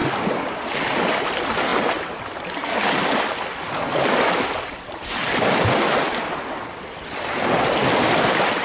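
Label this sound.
waves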